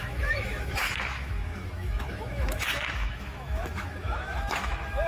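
Whip cracking: four sharp cracks, one about a second in, a quick pair near the middle and one near the end.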